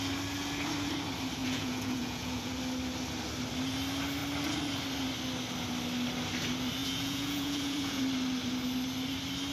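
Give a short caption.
Diesel engine of a truck-mounted concrete boom pump running steadily under load while it pumps concrete.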